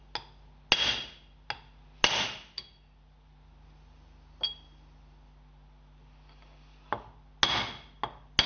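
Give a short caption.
Wooden mallet striking a steel drift to drive an oil seal into a Ferguson TED20 front wheel hub, each strike with a short metallic ring.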